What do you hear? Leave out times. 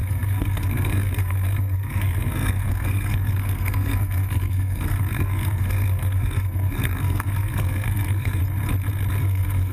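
Steady, loud low rumble of a moving bicycle picked up by a seat-post-mounted GoPro Hero 2 in its sealed housing: road vibration through the frame and wind on the housing.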